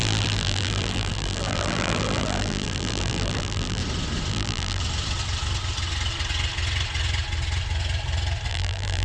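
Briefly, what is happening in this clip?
Kitfox 5 light aircraft's engine and propeller running at high power with a steady rush of wind.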